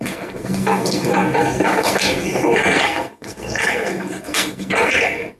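A cat moving about inside a cardboard box tunnel, its claws and body scratching, rustling and tapping on the cardboard in irregular bursts.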